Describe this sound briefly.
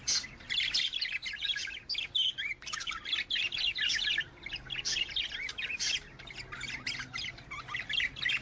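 Budgerigars chattering and warbling: a dense, continuous stream of rapid chirps and squawks with no pause.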